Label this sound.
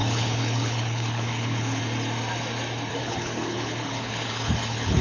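outboard motor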